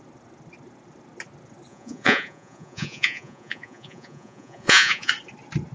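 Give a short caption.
Sharp plastic clicks and snaps from a small wireless doorbell push-button as its casing is handled and pried open to fit the battery. They come singly and at uneven intervals.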